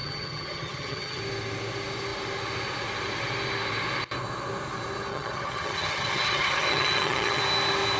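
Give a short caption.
Boeing 767-300 freighter's twin turbofan engines at taxi power.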